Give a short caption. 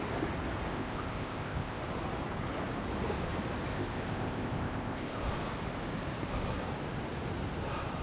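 Waterfall's steady rush of falling water, even and unbroken.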